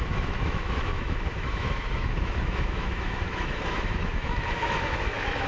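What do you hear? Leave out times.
Heavy wind rumble on the microphone over the running motor of the vehicle the camera rides on, with a faint whine that rises and falls as the speed changes.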